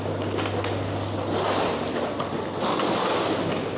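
Indoor hall background noise while walking, over a steady low hum, with louder noisy swells about two and three seconds in.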